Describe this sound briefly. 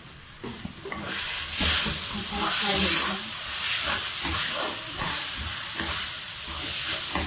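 Onion-and-spice masala sizzling as it fries in a metal kadhai while a spatula stirs it.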